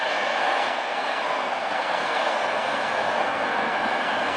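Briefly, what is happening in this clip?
Train passing at close range: a steady rush of wheels on rail, with a faint whine above it.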